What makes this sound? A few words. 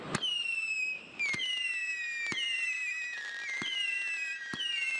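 firework cake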